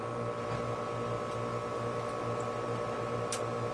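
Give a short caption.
Steady mechanical hum made of several fixed tones.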